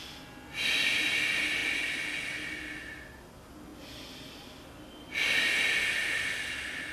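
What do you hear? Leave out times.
A man breathing slowly and deeply while holding a stretch.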